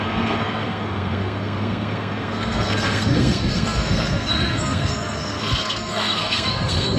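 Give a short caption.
Doosan DX225LC crawler excavator working in stony ground.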